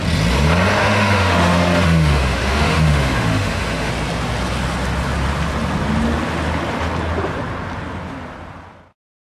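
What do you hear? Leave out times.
Engine of a 1950s Mercedes-Benz cabriolet moving off at low speed.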